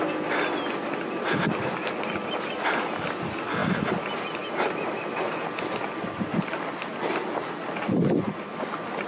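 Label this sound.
engine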